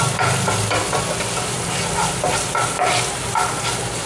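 Chopped onions frying in oil in a non-stick pan, stirred with a spatula: a steady sizzle broken by short scrapes and taps of the spatula against the pan, one or two a second.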